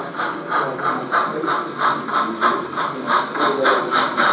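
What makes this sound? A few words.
model locomotive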